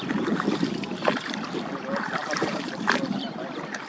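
Water lapping and splashing against the hull of a small wooden boat moving across the lake, with irregular small splashes over a steady wash.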